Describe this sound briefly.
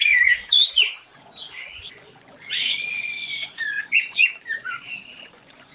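Orange-headed thrush (anis merah) singing continuously: bursts of rapid, varied whistled and warbled phrases with brief pauses between them.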